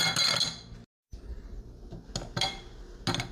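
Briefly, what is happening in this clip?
A string of drink-making sounds: a cardboard box lid flipped open, clinks and knocks of a spoon, ice and blackberries going into a tall drinking glass.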